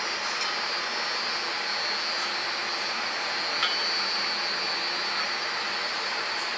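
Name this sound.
insect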